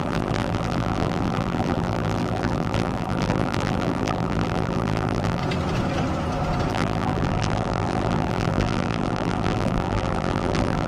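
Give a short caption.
Steady low drone of a tractor engine heard inside the cab.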